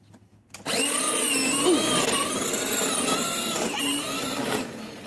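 Electric drive motors and gearboxes of a Kid Trax Dodge Viper ride-on toy car, running on a 12-volt battery instead of the stock 6-volt one, whining as the car sets off about a second in, the pitch wavering up and down with speed. The whine drops in level near the end as the car pulls away.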